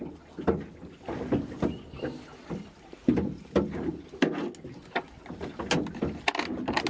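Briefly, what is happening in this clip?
Gill net being hauled by hand into a metal boat: a steady run of irregular knocks, clatters and rubbing as the net, its line and floats come over the side and drag against the hull.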